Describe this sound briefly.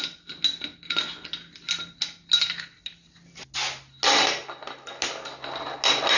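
Short pieces of half-inch steel round bar clinking against each other and the floor, with many sharp clinks that each ring with a clear bell-like tone.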